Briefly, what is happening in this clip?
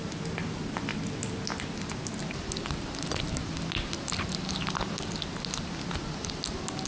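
A kitten eating wet cat food from a stainless steel bowl, heard close up: a steady run of small, quick wet chewing and licking clicks and smacks.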